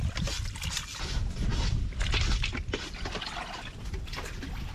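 Water pouring and sloshing in uneven splashes, over a constant low rumble.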